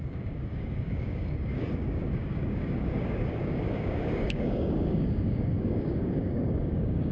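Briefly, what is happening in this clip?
Wind rushing over the microphone and the tyres rolling on cracked pavement as a mountain bike descends, growing steadily louder as speed builds.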